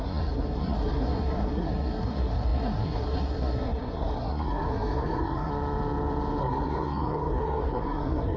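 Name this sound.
motorcycle engine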